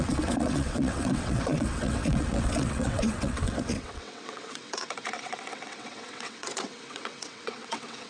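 A Phillips screwdriver backs a trim-panel screw out while a plastic pry tool holds the head up, making a run of small scraping clicks. About four seconds in it drops much quieter, leaving a few scattered sharp clicks.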